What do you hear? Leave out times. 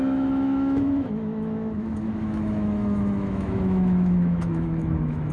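Toyota 2ZZ-GE 1.8-litre four-cylinder engine under hard acceleration, heard from inside the cabin: the revs climb high in each gear.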